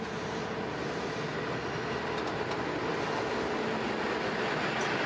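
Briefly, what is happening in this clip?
NSW TrainLink Xplorer diesel multiple unit running past along the platform.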